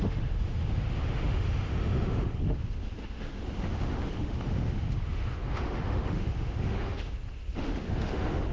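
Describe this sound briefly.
Wind rushing over the microphone of a mountain bike at speed on a dirt and gravel trail, with the tyres rolling and the bike rattling over the rough ground.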